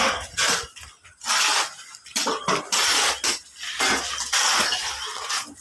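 Broom sweeping dust across a bare concrete floor: a series of scratchy strokes, roughly one every second or so.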